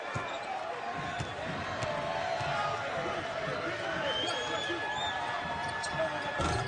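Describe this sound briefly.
A basketball bouncing on a hardwood court at the free-throw line, over steady arena crowd murmur and scattered voices.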